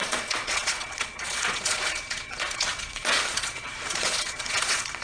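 Plastic bubble-mailer sleeve crinkling and crackling as it is handled and cut open at one end with scissors, with one sharp click a little past the middle.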